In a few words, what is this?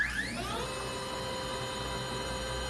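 taping machine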